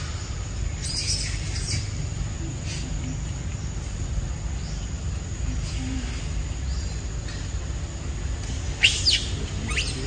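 Wild birds chirping in forest: a few faint high chirps early, then two loud, sharp downward-sweeping calls near the end, over a steady low rumble.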